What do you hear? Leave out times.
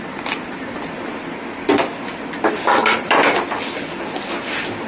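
Bubble wrap wrapped around a gas stove rustling and crinkling under the hands. There are a few light clicks first.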